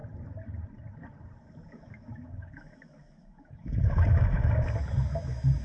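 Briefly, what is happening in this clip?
Scuba diver breathing through a regulator underwater.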